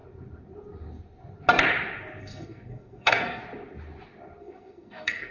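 Three-cushion carom billiard balls struck by the cue and colliding: three sharp clacks about a second and a half apart, each ringing briefly, the last one softer.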